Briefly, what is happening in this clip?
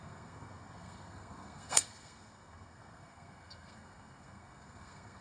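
A 3-wood striking a golf ball off the fairway: a brief whoosh of the downswing.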